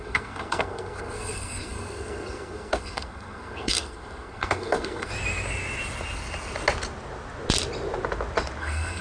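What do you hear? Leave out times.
Small pen-style electric screwdriver running in short spells as it backs out the bottom-case screws of an HP 14-cf laptop.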